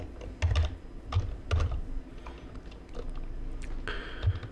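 Typing on a computer keyboard: scattered, irregular keystrokes a fraction of a second apart.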